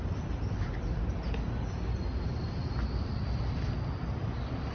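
Steady low rumble of outdoor background noise. A faint, steady high-pitched whine comes in about two seconds in.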